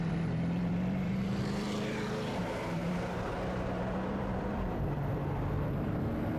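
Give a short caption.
12-valve Cummins inline-six diesel at full throttle, heard from inside the cab, accelerating hard through the gears with the engine note stepping several times.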